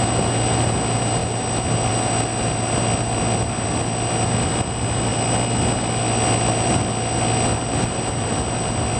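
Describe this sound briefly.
Electric motor and propeller of a Skywalker FPV model plane running steadily in flight, a constant whine over rushing air noise.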